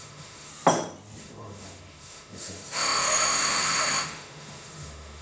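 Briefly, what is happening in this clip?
Kitchen counter handling.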